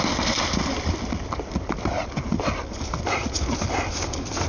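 Hoofbeats of a cantering horse, with splashing in the first second or so as its hooves strike the shallow water of a water jump, then hooves on turf.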